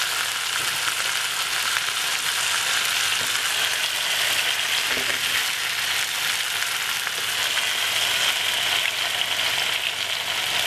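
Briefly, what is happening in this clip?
Steaks sizzling steadily as they pan-fry in hot oil in a non-stick pot.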